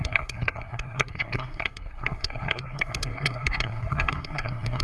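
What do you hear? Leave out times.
Small motorcycle engine running at a steady speed while riding over a rough dirt track, with frequent clicks and rattles from the bumps.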